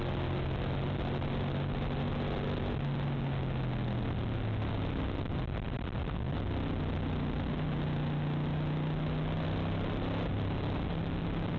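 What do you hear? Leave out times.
Race car engine running hard, heard from inside the car, loud and constant with a steady rushing noise over it. Its pitch climbs slowly for long stretches.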